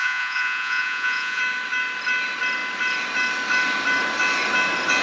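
Railroad grade-crossing bell ringing steadily, about two strokes a second, as the Amtrak California Zephyr approaches. The train's low rumble builds underneath the bell.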